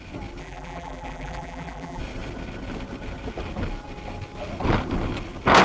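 Car collision: steady engine and road noise, a bang about four and a half seconds in, then a much louder sudden crash with a brief clatter after it.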